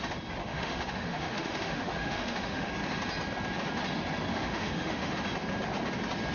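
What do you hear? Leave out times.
Covered hopper cars of a freight grain train rolling past at speed, their wheels clattering over the rail joints in a steady clickety-clack. A thin, steady high ring runs through the latter half.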